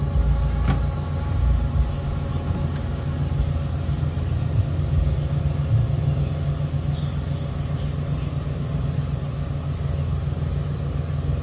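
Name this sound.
power drill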